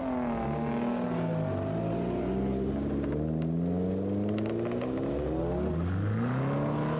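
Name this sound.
car engine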